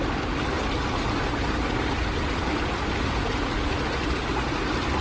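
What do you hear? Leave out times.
Spring water gushing from several spouts and splashing into a shallow stone channel, a steady rushing splash.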